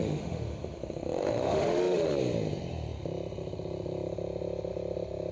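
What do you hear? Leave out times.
Dirt bike engine revving in three bursts, pitch rising and falling with each throttle opening, and running more steadily between them while the bike climbs a rocky trail section.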